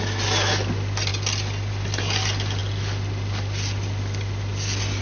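Crochet thread being pulled off its ball and handled by hand: a few short, faint rustles and scrapes over a steady low hum.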